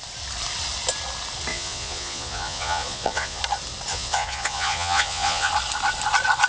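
Metal spoon stirring and scraping in an aluminium bowl, beating ground spices and yogurt into a splash of water, the spoon clicking rapidly against the bowl in the second half. Under it, a steady sizzle of onion and garlic frying in oil in a wok.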